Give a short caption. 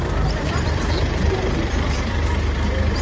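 Busy outdoor market ambience: indistinct voices over a steady low rumble of passing vehicles.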